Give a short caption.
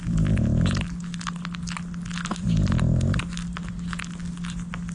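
Newborn French bulldog puppies suckling at their mother, a dense run of small wet smacking clicks.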